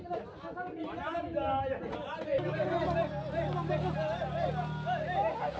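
Several young men shouting and talking over one another during a scuffle. A steady low hum joins from about two and a half seconds in and stops near the end.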